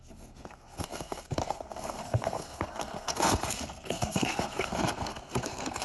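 Cardboard 2024 Bowman Baseball hobby box being opened by hand, its flaps pulled apart with a quick, irregular run of clicks, knocks and rustling that starts about a second in.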